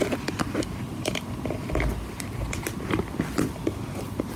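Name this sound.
toy handling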